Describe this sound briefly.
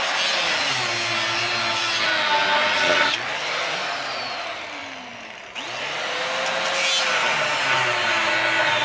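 An electric power tool cutting into an oxygen tank, its motor pitch dipping and recovering as it bites.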